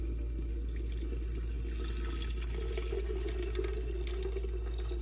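Water pouring steadily from a plastic jug into an earthenware clay pot of fried tomato and fava beans.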